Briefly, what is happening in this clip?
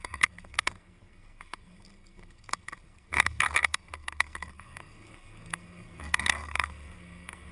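An SUV driving over desert sand, heard from a camera mounted on the outside of the vehicle. Wind rumbles and buffets irregularly on the microphone over the vehicle's running noise, with scattered knocks and crackles.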